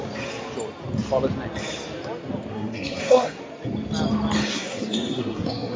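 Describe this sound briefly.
Basketballs bouncing on a gym floor in irregular hits, over a background murmur of voices in a large, reverberant gymnasium.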